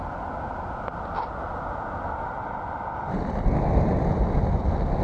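A steady outdoor hiss with a few faint clicks. About three and a half seconds in it gives way to a louder, low rumble of wheels rolling on asphalt, with wind on the microphone.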